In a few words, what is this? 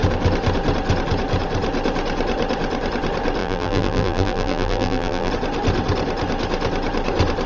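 sewing machine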